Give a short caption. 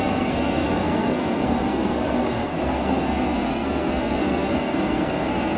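Twin turboprop engines of a Beech MC-12S Huron running steadily: a constant whine over a broad rush.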